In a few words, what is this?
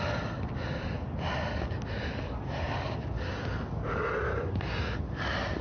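breathing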